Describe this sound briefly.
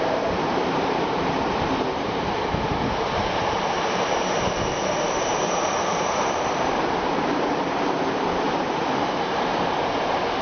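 Tokyo Metro 08 series electric train running through an underground station at speed without stopping: a loud, steady rush of wheels and running gear that builds and fades as it passes.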